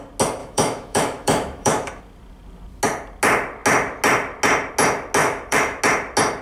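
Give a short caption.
Claw hammer tapping a driver to seat a new crankshaft oil seal into a Motobecane AV7 moped's crankcase half held in a vise. Sharp, slightly ringing metal taps: a few spaced ones.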